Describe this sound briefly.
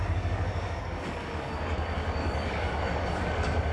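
Canadian Pacific diesel locomotive approaching at slow speed, its engine running with a steady deep rumble and a thin high whine.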